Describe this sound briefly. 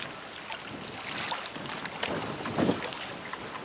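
Small waves lapping and splashing against the rock armour of a harbour breakwater, with irregular little splashes and crackles over a washing background, and wind buffeting the microphone.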